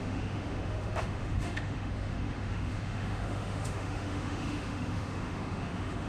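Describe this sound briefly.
A vehicle engine running steadily at idle: a constant low hum, with a few faint ticks now and then.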